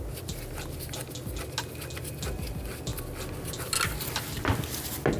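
Flat-blade screwdriver loosening a worm-drive hose clamp on a plastic air-intake duct: small clicks and scrapes, then a few louder knocks and rattles of the clamp and duct being worked near the end.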